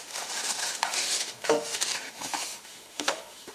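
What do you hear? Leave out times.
Cardboard packaging and plastic-bagged accessories being handled during unboxing: irregular crinkling and rustling, with light taps and clicks as items are set down on a table.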